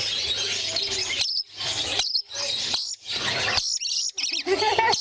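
Pet lories screeching in runs of high, harsh calls broken by short pauses, with a few lower squawks near the end: the birds are excited.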